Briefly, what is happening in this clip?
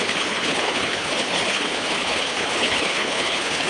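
Water rushing steadily through a culvert pipe as a beaver dam is pulled apart to drain the flood, heard from inside the pipe.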